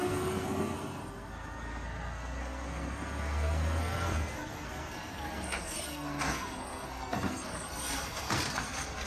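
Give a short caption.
McNeilus automated side-loader garbage truck working a cart: the diesel engine runs steadily under repeated clunks and bangs as the hydraulic arm lifts, dumps and sets down the bin.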